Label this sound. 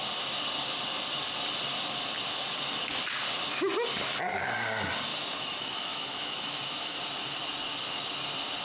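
dog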